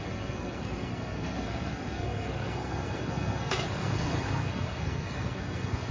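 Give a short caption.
Steady low kitchen rumble around a large pot of boiling rice.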